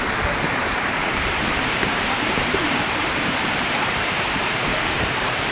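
Steady rushing of the Urach waterfall: an even, unbroken wash of falling water.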